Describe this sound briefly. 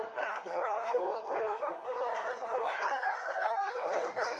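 Many dogs barking and yelping at once, a dense chorus of overlapping barks.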